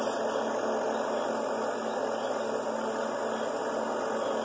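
Steady hum with a hiss over it, holding a few fixed low tones, cutting off suddenly near the end.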